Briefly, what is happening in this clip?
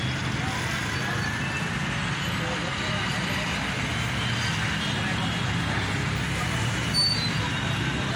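Steady street and traffic noise with background voices.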